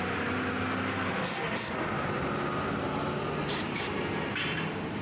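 Compressed air hissing in short spurts at a water-ballasted tractor rear tyre's valve as the air-hose chuck is pressed on: two pairs of quick hisses about two seconds apart, over a steady background hum.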